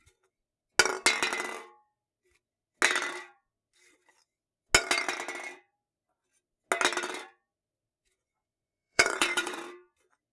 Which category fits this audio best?
Sound effects > Objects / House appliances